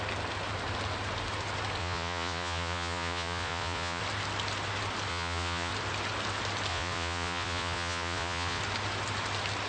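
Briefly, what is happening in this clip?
Steady rain falling on leaves, roofs and the ground, with a low steady hum underneath.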